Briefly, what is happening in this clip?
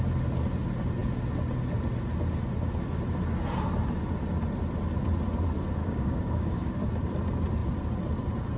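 Steady engine and road rumble heard inside a moving car's cabin.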